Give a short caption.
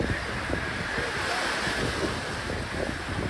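Surf washing on the beach, with wind buffeting the microphone in short gusts.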